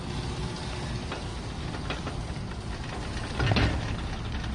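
Garage door opener running steadily as the door closes, with a brief, louder clunk about three and a half seconds in.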